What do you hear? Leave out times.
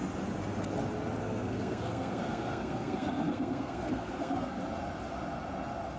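Street sound of a metre-gauge tramway and road traffic.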